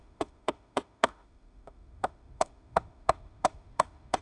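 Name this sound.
hatchet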